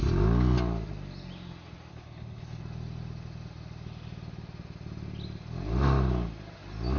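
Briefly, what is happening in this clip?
2022 Genesis G70's 3.3-litre twin-turbo V6 exhaust.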